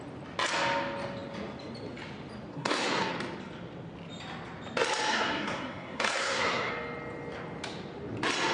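10 m air rifles firing, about seven sharp shots at uneven intervals from several shooters, each one echoing in a large hall.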